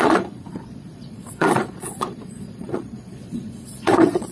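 Hard plastic toy vehicles knocking against each other and a plastic basin as they are dropped in: three loud knocks a second or two apart, with fainter clatters between.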